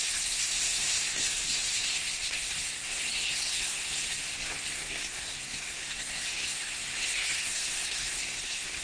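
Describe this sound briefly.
Masala-coated fish pieces shallow-frying in hot oil in a kadai.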